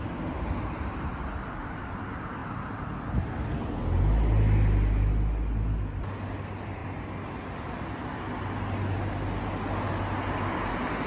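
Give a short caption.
Road traffic going by steadily.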